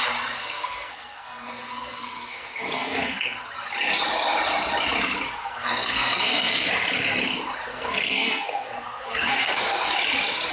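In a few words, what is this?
electric drill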